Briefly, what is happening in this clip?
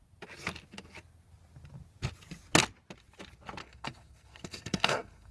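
Irregular clicks, knocks and rustles from hands working on a car's interior plastic trim and door seal, together with handling of the filming phone.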